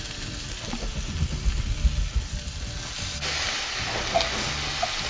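Stuffed pork chops sizzling as they sear in a hot cast-iron skillet, with the metal tongs moving them about. The sizzle grows louder about three seconds in, as another chop is laid into the pan.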